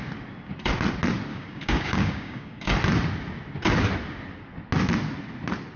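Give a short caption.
Aerial fireworks display.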